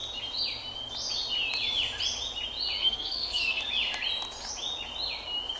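Birds chirping rapidly, many short falling notes overlapping one another, over a steady background hiss.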